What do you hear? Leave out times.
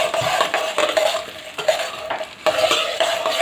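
Steel ladle stirring and scraping mustard and fenugreek seeds round a kadai, the seeds frying in hot oil for a tempering.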